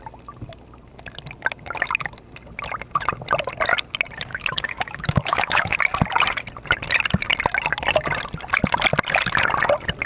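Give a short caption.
Water gurgling and sloshing around a camera held underwater in a shallow river, with scattered crackles and clicks.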